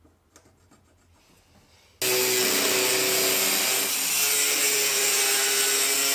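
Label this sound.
angle grinder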